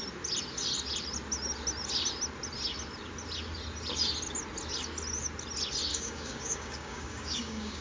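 Very young common swift nestling begging: a rapid, unbroken series of high, thin chirps.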